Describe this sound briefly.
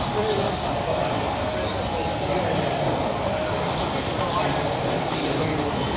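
Battery-powered electric RC on-road racing cars lapping a track: the high whine of their motors rises and falls as they pass, over a steady background noise.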